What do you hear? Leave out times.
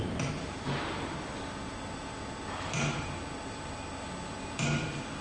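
Universal testing machine running while it pulls a threaded rebar coupler splice in tension: a steady machine hum with four short, sharp, hissing cracks spread through.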